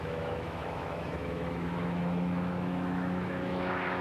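Piston-engined propeller fighter plane flying past overhead, its engine a steady drone.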